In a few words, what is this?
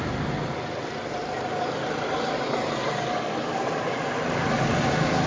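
go-kart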